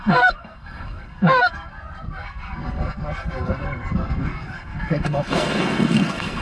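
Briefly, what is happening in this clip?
Goose calling: two fast runs of clucks.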